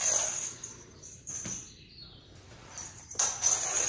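Rustling and scraping of a feather wand cat toy being whisked across the floor, with a sudden louder rustle about three and a half seconds in.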